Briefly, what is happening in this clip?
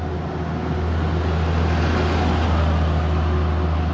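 Small flatbed utility truck driving past close by.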